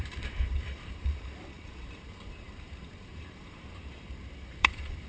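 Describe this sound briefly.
Go-kart rolling across concrete with its engine off.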